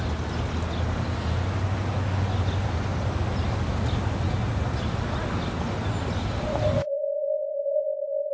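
Dense noisy rumble with a low hum underneath. It cuts off abruptly about seven seconds in and is replaced by a single steady beep-like tone.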